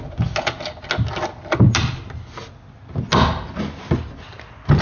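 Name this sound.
cordless drill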